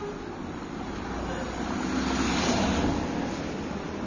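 A motor vehicle passing close by on a brick-paved street, its engine and tyre noise swelling to a peak a little past halfway, then fading.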